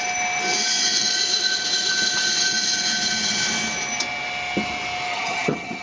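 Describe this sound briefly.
Simpson washing-machine motor, wound three-phase, running off a variable frequency drive with a steady high-pitched electrical whine made of several tones; it runs smoothly, as a working motor should.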